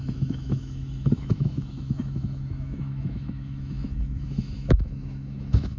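Horse cantering on dry turf, its hoofbeats a scatter of soft knocks over a steady low hum. Two sharp, loud knocks come near the end as the horse jumps a fence.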